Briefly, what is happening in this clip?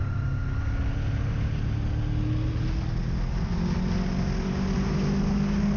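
Honda VFR800's V4 engine running at road speed, with wind noise over the microphone.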